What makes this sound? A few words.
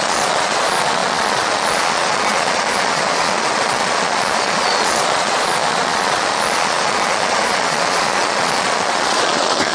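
river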